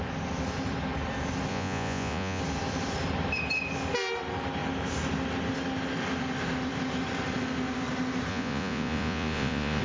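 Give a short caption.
A 2M62UM diesel freight locomotive passes close by, its engine running steadily.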